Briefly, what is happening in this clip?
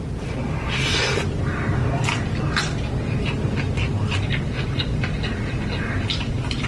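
A person chewing and biting into tacos, with irregular mouth clicks over a low steady hum.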